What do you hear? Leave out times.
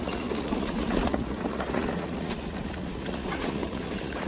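CUBE Acid hardtail e-mountain bike rolling along a dirt singletrack: tyre noise on the dirt with a constant clatter of knocks and rattles from the unsuspended frame and chain over the bumps of the trail.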